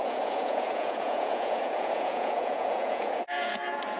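Steady rolling noise of a passing freight train as its caboose goes by. About three and a half seconds in it cuts off abruptly, and a diesel locomotive horn starts sounding several tones at once.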